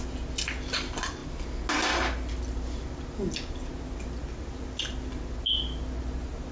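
Drinking from an insulated bottle: light handling clicks and mouth noises, with a loud short rush about one and a half seconds in and a brief high squeak near the end.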